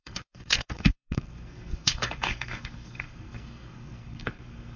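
Foil football-card pack wrapper crinkling as the cards are pulled out and handled, a run of short crackly clicks in the first half, quieter after.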